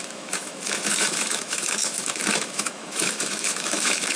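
Plastic packaging wrap crinkling and rustling in irregular crackles as it is handled and pulled open by hand.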